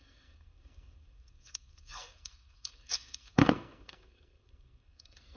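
Strips of blue painter's tape torn off the roll in short rips, with a loud knock about three and a half seconds in and light handling noises on the bench.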